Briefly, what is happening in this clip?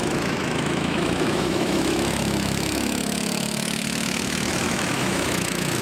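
Racing go-kart engines running at speed.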